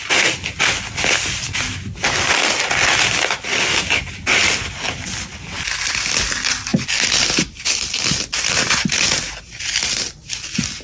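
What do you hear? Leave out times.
Dry floral foam being squeezed and crushed by hand: crisp crunching and crumbling in quick irregular clusters, with short pauses between squeezes.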